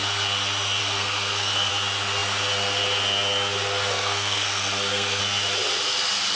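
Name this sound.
polisher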